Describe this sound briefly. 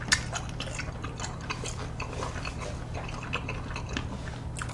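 Close-miked eating of spicy stir-fried noodles: chewing and biting, with chopsticks clicking against a bowl and a metal pan.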